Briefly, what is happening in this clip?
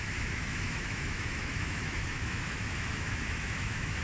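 Steady, loud rush of a waterfall: falling water crashing without a break.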